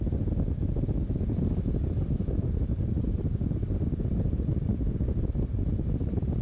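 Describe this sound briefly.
Wind buffeting the microphone of a motorcycle riding at road speed, a steady low rumble with the ride's road and engine noise buried underneath.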